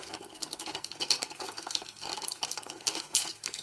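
Rapid, irregular plastic clicks and rattles of hands fitting a one-cell lithium polymer battery into a small plastic quadcopter and handling its body.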